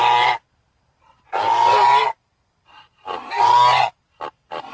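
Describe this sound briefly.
Goose honking.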